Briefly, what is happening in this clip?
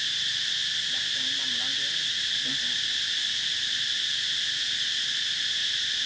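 Steady, unbroken high-pitched drone of an insect chorus.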